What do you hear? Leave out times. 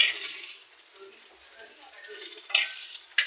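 A metal spoon scraping and knocking against a frying pan in several quick strokes as scrambled eggs are stirred and broken up, with oil sizzling faintly underneath.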